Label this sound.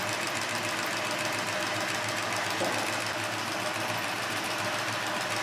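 sewing machine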